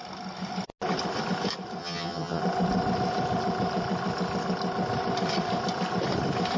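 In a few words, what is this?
outboard motor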